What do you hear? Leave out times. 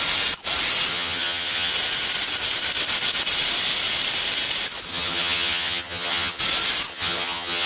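A table-saw blade cutting a half-lap joint in a pine 2x4 held upright in a clamped jig.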